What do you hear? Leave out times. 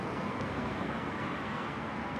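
Steady rumble of distant road traffic.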